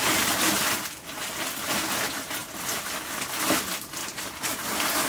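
Wood fire in a mud stove crackling and hissing softly under a pot of water, with irregular small crackles and rustles.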